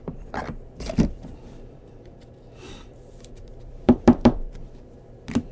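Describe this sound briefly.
Trading cards and a rigid plastic top loader handled on a table: scattered light clicks, taps and scrapes.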